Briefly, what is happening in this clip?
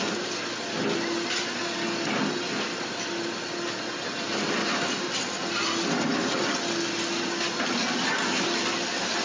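Tracked Doosan excavator running with a steady engine hum as its bucket breaks up a brick-and-concrete building.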